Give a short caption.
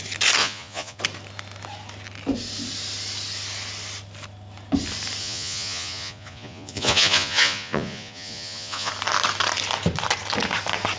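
Vinyl wrap film being handled and applied by hand.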